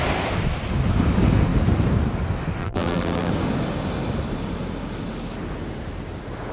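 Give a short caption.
Surf breaking and washing on a beach.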